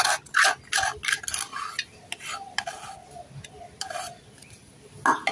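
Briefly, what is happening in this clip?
Metal spoon scraping and clinking against a cup and plate as a thick ground-peanut paste is scooped out.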